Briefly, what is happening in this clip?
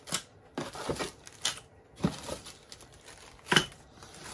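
Plastic packaging crinkling and rustling as bagged clipper guide combs are handled, in irregular bursts with a few sharp knocks.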